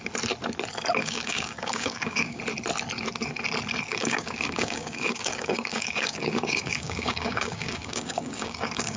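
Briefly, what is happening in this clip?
Close-miked biting and chewing of a spicy dumpling, full of small crisp crackles and clicks at an uneven pace.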